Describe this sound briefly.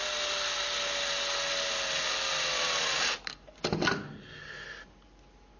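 Power drill-driver screwing a small screw into a plastic mount. A short blip of the motor.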